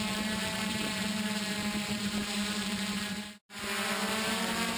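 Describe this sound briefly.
Camera drone's electric motors and propellers buzzing steadily in flight, heard close up from the craft itself.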